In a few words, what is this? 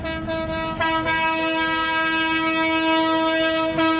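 air horn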